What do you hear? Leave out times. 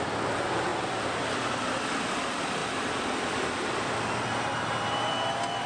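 Heavy diesel engines of off-road trial trucks running hard under load on a steep climb, pouring black smoke.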